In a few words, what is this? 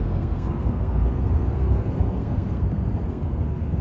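traffic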